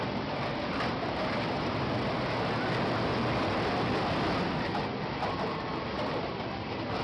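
Small amusement-ride train running along its track: a loud, steady mechanical noise.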